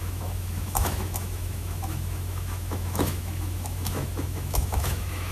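Pen writing on a paper pad: faint scratches and light ticks of the nib as the words are written, over a low steady hum.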